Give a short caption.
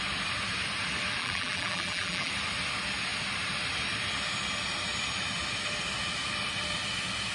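Boeing 737 jet engines running at idle as the airliner taxis in and stops at the gate.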